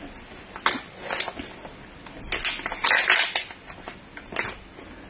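Soft plastic pack of wet wipes crinkling and rustling in short, scattered strokes as fingers work its flip-top lid and seal open.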